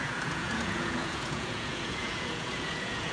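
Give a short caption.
H0 model trains running on a layout: the blue City Night Line coaches rolling over the track with a steady running noise and faint motor whine.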